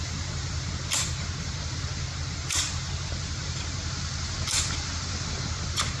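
Large garden shears snapping shut, six sharp clicks spaced about one and a half to two seconds apart, over a steady low rumble.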